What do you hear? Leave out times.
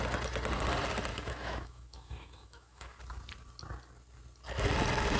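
Brother sewing machine stitching through fabric in two runs, each a fast, even clatter of needle strokes.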